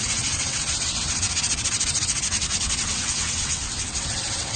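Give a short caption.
220-grit sandpaper on a hand sanding block rubbed quickly back and forth over a Blackstone griddle's steel cooking surface, a steady high hiss. This is the final fine-grit pass, smoothing the bare metal after the factory seasoning has been sanded off.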